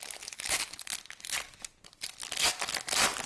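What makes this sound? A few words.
card pack wrapper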